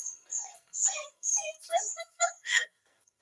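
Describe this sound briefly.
A dog whining in a run of about nine short, high-pitched whimpers, with a brief pause before the last two.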